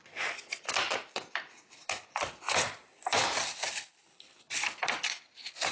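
Hard plastic casing being handled as the bottom panel of a portable power station comes off: irregular sharp clicks and knocks, some with brief scraping.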